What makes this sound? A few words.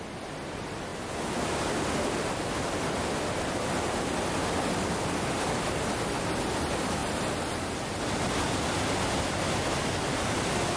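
waterfall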